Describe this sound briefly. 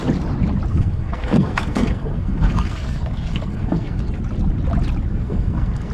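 Wind buffeting the microphone and choppy sea water washing against a small fishing boat, with a few sharp splashes or knocks.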